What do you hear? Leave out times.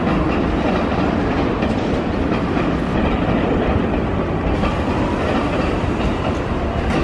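JR West 205 series 1000 electric commuter train running past over pointwork, its wheels clacking on the rail joints and switches.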